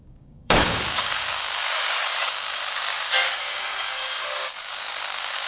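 A trailer title sting: a sudden loud hit about a second in, then a harsh static-like hiss with faint tones in it, which cuts off abruptly near the end.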